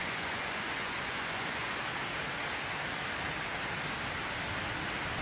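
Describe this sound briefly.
Heavy rain falling steadily, a constant even rush with no let-up.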